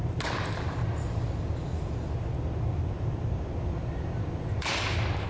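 Two cracks of a baseball bat hitting tossed balls, about four seconds apart, each with a short noisy tail, over a steady low hum.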